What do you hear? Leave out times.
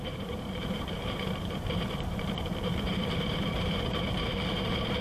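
Wind rushing over the microphone in flight on a tandem paraglider: a steady low rumble with no clear break.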